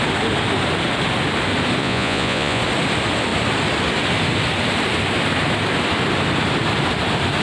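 Torrent of muddy floodwater rushing steadily over a washed-out road, a loud, continuous rush of water.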